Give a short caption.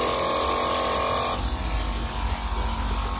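Knapsack sprayer spraying a fine mist: a steady hiss with a low rumble underneath and a faint steady hum.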